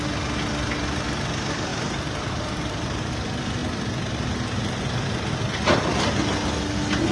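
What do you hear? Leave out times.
Heavy machinery engine running steadily.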